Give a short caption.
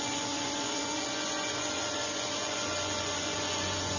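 Handheld rotary tool with a small burr grinding a piece of clear quartz: a steady motor whine over a grinding hiss.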